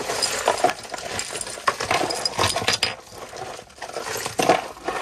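Metal jewelry clinking and rattling as pieces are handled and set down, in a run of small irregular clicks.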